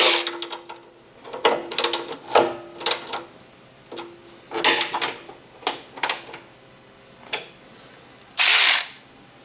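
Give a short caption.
Cordless electric ratchet running in repeated bursts.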